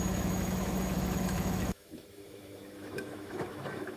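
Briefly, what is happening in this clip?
Bosch Maxx front-loading washing machine spinning.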